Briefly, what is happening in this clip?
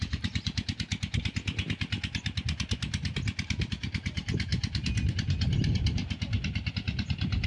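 An engine running steadily with a fast, even chug.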